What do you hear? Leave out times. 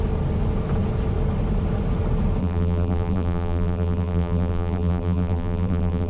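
Semi truck driving at a steady speed: a constant drone of engine and road noise, with a steady hum and no change throughout.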